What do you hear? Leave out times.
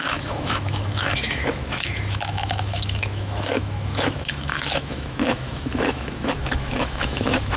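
Close-miked chewing and biting of crisp food, beef-tripe salad and raw vegetables: a continuous run of sharp, wet crunches all through.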